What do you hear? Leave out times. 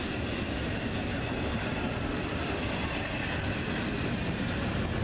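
Intermodal freight train's well cars rolling past: a steady rumble and rattle of steel wheels on rail, with brief dips in the noise as gaps between cars go by. Faint high wheel squeal comes and goes.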